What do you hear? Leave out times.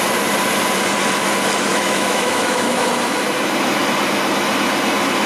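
Truck engine running at raised revs with a crane's hydraulics whining.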